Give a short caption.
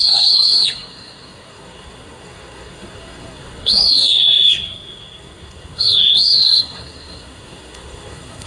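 A sheepdog handler's whistle commands to a working sheepdog: three separate high, piercing whistles.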